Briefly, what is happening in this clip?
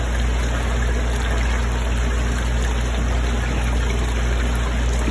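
Water trickling steadily into an aerated koi fry holding tub over a constant low hum.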